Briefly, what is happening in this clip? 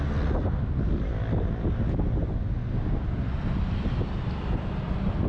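City street traffic running steadily, with wind buffeting the microphone and adding a heavy low rumble.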